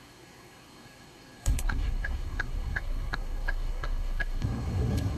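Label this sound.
car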